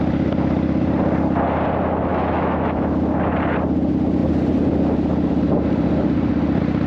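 Cruiser motorcycle's engine running steadily at road speed, with wind rushing over the microphone. A louder rush of noise swells for a couple of seconds about one and a half seconds in.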